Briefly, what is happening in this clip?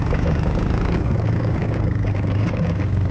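Royal Enfield Himalayan's single-cylinder engine running steadily at low speed, heard from on the bike.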